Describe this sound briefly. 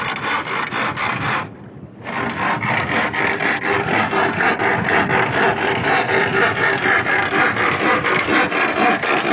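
An iron bar rubbed rapidly back and forth against a wooden stake driven into the tidal flat. This is a continuous rasping rub that sends vibrations into the sand to drive sea worms (sasing) out of their burrows.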